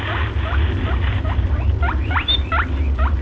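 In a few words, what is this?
small animal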